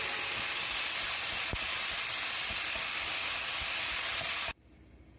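Ground pork sizzling steadily as it fries in a stainless steel pan while being stirred with chopsticks, with a light tap about one and a half seconds in. The sizzle cuts off suddenly shortly before the end.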